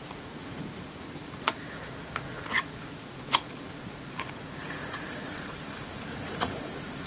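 Hard plastic clicks and taps from a clear candy-shaped plastic slime container being handled and pried open, a few sharp clicks spread over several seconds with the loudest about three seconds in, over a faint steady hum.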